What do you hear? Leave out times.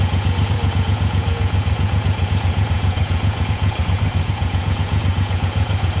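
2008 Suzuki Boulevard M109R's 1783 cc V-twin idling steadily, with an even exhaust pulse.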